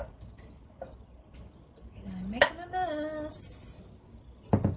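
Metal spoon clicking and tapping against a bottle and a blender jar while liquid is spooned into the jar, with one sharp clink about halfway and a heavier thump near the end as something is set down.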